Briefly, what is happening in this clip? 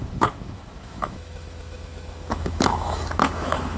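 Inline skates rolling on concrete, with frequent sharp clacks and scrapes as skaters land jumps and grind on concrete ledges.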